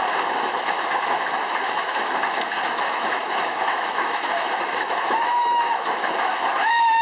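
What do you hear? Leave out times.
Hail and heavy rain pelting down on a paved backyard: a dense, steady clatter of countless small impacts.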